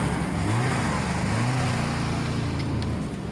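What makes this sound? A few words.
snowmobile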